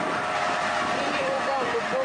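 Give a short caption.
Motorboat engine running at a steady drone while the boat moves across the river, with voices chatting over it.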